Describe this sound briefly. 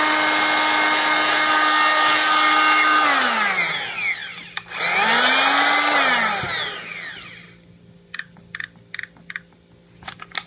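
Rockwell Sonicrafter F50 oscillating multi-tool running unloaded with a steady whine.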